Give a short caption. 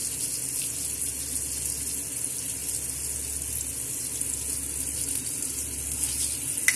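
Wagyu New York steak and whole garlic cloves sizzling in hot oil in a pan.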